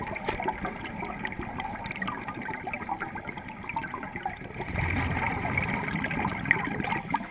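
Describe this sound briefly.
Underwater sound of scuba diving heard through a camera housing.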